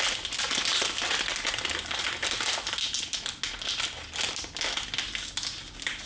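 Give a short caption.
Cellophane wrap crinkling and crackling as it is peeled off a new puzzle cube, a dense, irregular run of small crackles.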